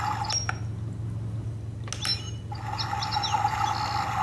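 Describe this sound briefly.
Small desktop aquarium's pump and filter running with a steady low hum and water trickling and bubbling.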